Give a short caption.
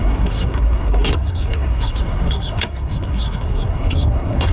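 Metal clicks and clinks of rear drum brake shoes and their springs being handled and fitted onto the brake backing plate.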